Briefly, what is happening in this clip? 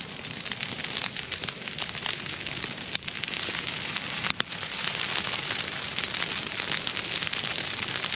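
Dry broomsedge grass burning, a dense steady crackling full of sharp pops.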